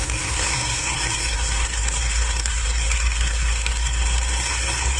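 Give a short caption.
Small go-kart engine running under way, a steady low rumble.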